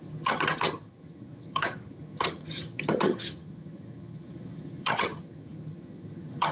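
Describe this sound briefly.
Scattered sharp clicks, single or in quick clusters of two to four, from keys or buttons being pressed, over a faint steady room hum.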